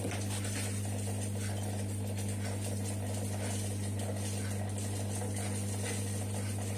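Steady low hum of aquarium equipment running, with a few faint ticks.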